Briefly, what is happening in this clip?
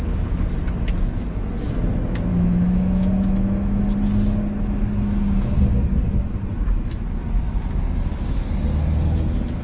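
BMW M240i's turbocharged 3.0-litre inline-six under way.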